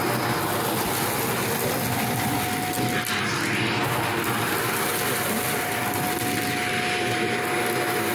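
Shark vacuum cleaner running steadily as its nozzle sucks wood-shaving pet bedding off a carpet, the shavings pattering and rattling into the tube, with a thin steady whine in the motor's note.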